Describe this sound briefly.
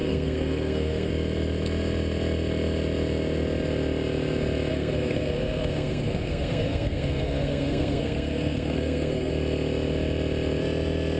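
Yamaha Grizzly 700 ATV's single-cylinder engine running steadily while riding along a dirt trail.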